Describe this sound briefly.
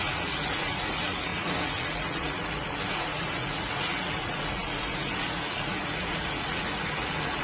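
Chicken pieces frying in yogurt and chilli paste in a pan, giving a steady sizzling hiss as the curd cooks into the meat.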